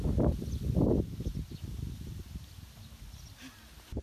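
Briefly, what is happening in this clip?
Wind buffeting the microphone in irregular low gusts.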